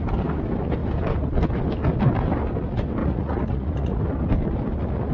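Open military Jeep under way on a paved road: the engine runs steadily with a low road rumble, wind on the microphone, and scattered light clicks and rattles.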